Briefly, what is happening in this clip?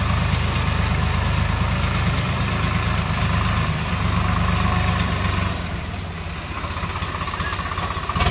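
Swaraj 744 diesel tractor engine running under load, driving a PTO-powered Chopking banana cutter that chops through banana stems.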